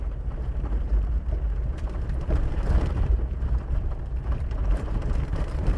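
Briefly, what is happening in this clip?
Cabin noise of a Jeep Wrangler YJ driving on a dirt road: a steady low rumble from the engine and tyres, with frequent small knocks and rattles from the body over the rough track.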